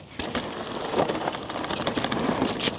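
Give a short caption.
Rocky Mountain Altitude PowerPlay e-mountain bike coasting down a dusty, loose dirt singletrack with a broken chain: tyres crunching over dirt and leaf litter, with frequent knocks and rattles over bumps, the noise swelling and easing with speed.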